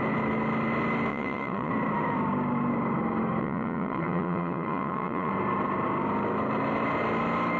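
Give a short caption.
Race car engine heard from inside the cockpit, running hard with its pitch rising and falling as it laps a dirt oval.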